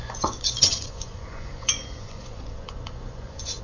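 Stainless-steel surgical instruments, a Castroviejo needle holder among them, clinking as they are handled: one sharp click about a second in, then a short metallic ring and a few light ticks.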